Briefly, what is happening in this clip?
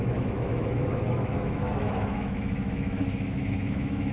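A steady low rumble.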